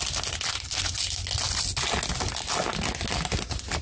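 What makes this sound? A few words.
card wrapper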